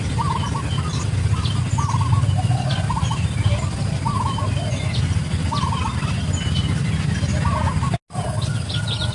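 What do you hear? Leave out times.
Birds calling.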